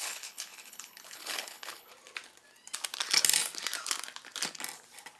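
Plastic parts bag crinkling and rustling as it is handled and opened, loudest about two and a half to three and a half seconds in, with a few light clicks among the crackle.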